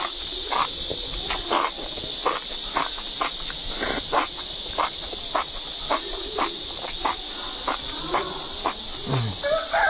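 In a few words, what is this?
eating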